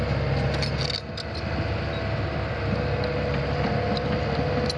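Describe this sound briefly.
Komatsu PC150LC-6K excavator's four-cylinder diesel engine running steadily.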